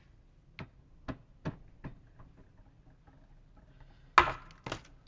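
Sparse faint clicks and taps for the first few seconds, then a short burst of plastic packaging being crinkled about four and a half seconds in, the loudest sound here.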